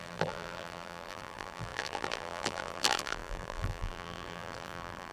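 Car cabin sound of a taxi pulling away: a steady low engine and road rumble, with a cluster of irregular clicks and knocks around the middle and a few low thumps just after.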